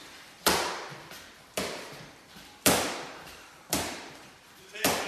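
Boxing gloves striking focus mitts: six sharp smacks about a second apart, each with a short echo off the bare room.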